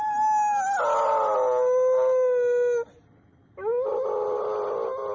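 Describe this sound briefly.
A dog 'singing': three long howls in a row, each holding a steady pitch and breaking off abruptly.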